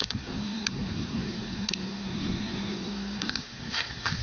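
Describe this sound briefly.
A handheld video camera being handled: sharp clicks.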